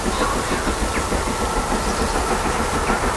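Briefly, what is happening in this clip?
Distant LNER K1 class 2-6-0 steam locomotive working away from a stand, its exhaust beats heard as a steady rhythmic chuffing.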